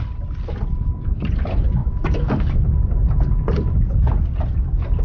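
Water lapping and slapping irregularly against the hull of a small aluminium boat, over a steady low rumble.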